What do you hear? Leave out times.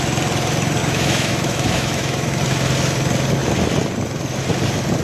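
Outboard motor of a small river boat running steadily under way, a constant low hum with a rushing noise over it.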